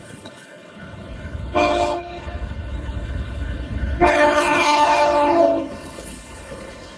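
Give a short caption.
GO Transit commuter train led by MP54 locomotive 662 passing at speed, with bilevel coaches behind.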